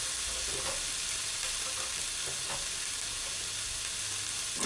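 Carrot, green bean and baby corn sticks sizzling in oil in a frying pan, a steady hiss. Near the end a few loud sharp knocks as the vegetables are stirred in the pan.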